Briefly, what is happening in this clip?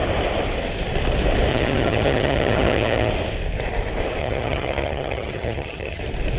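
Ski blades of a Trikke Skki scraping and hissing over cold, hard-packed snow as it carves down a ski run.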